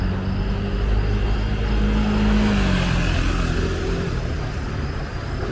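A motor vehicle passes close by. Its engine hum rises slightly, then drops in pitch and fades about three seconds in, over a steady low traffic rumble.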